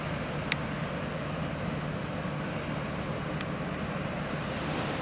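A large car ferry's engines running with a steady low drone under a broad wash of noise. Two faint brief ticks are heard, about a second in and a little past halfway.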